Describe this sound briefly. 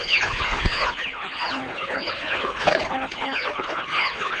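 A large flock of brown hens clucking and chattering continuously, many birds calling over one another.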